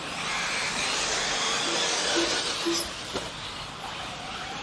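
Radio-controlled off-road race cars running on a dirt track: a steady wash of motor whine and tyre noise from the cars, with three short beeps near the middle.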